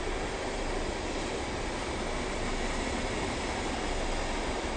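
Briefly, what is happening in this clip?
Intermodal freight train's container wagons rolling past, a steady loud rumble of steel wheels on the rails.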